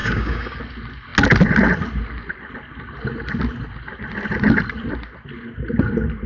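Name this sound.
water sloshing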